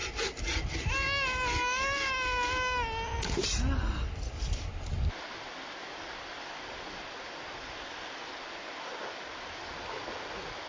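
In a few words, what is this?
hand saw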